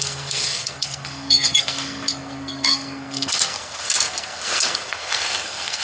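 A tent being unpacked and spread out by hand: nylon fabric rustling with light metallic clinks, thickest about one to two seconds in. A low steady hum runs underneath and stops about three seconds in.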